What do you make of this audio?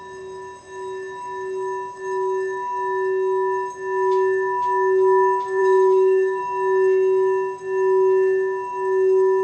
Sound effects > Objects / House appliances
tibetan bowl / cuenco tibetano
cuenco tibetano, grabado con rode nt5 y sounddevices mixpre6 ------------------------------------------------------------------------------------------------------------- tibetan bowl, recorded with rode nt5 and sounddevices mixpre6
cuenco-tibetano, tibetan, cuenco, meditation, frecuencias, drone, tibetan-bowl, bowl